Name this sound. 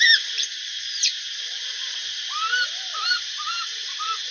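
animal calls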